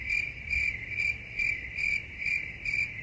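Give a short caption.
Cricket chirping.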